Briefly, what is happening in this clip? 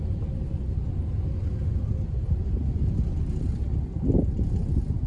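Steady low rumble of the Supercat ferry's engines, heard from the open deck as the boat moves slowly past a wharf.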